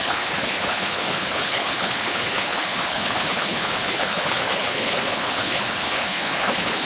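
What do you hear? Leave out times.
An aquarium waterfall pouring steadily into the pool, making an even, continuous rush of water.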